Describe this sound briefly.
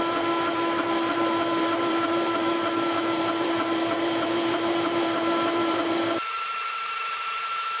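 CNC spindle running at high speed, a single-flute carbide endmill milling an aluminium (5083) block in a trochoidal toolpath: a steady whine with cutting noise.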